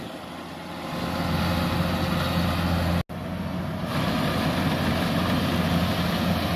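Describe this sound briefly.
Kubota DC-105X combine harvester running steadily while cutting rice, a continuous low engine drone.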